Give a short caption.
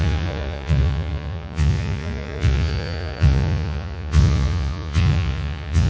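Basketball dribbled on a hardwood gym floor.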